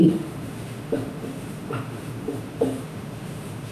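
Marker pen writing on a whiteboard: a few faint, short strokes as a word is written out.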